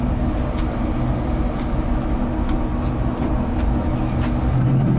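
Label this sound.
motor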